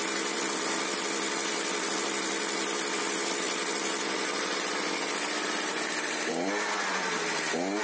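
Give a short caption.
Fuxtec MFS520 52 cc two-stroke brush cutter pull-started after standing all winter.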